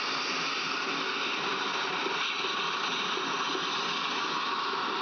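Steam locomotive hissing steadily as it vents steam around its cylinders.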